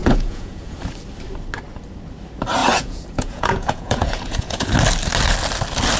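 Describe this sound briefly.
Trading card pack wrappers being torn open and crinkled, in a series of short, irregular rustling bursts.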